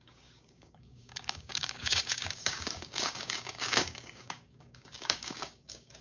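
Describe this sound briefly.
A baseball card pack's wrapper being torn open and crinkled by hand.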